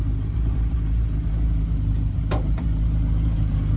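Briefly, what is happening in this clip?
Jaguar E-type Series 3's 5.3-litre V12 idling steadily.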